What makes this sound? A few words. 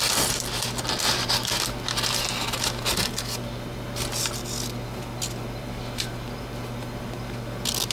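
parchment paper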